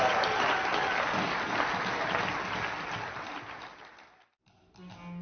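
Theatre audience applauding, the clapping dying away over about four seconds. The sound drops out briefly, and a quieter sound with a steady low tone starts near the end.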